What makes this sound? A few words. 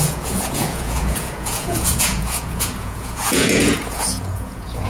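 interval timer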